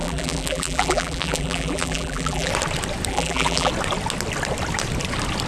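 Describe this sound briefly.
Wood fire of stacked logs burning, crackling with frequent sharp pops over a steady hiss.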